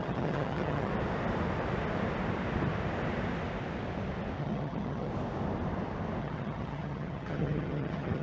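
Ocean surf breaking and washing along the beach, with wind rumbling on the microphone. The wash and wind get a little louder about seven and a half seconds in.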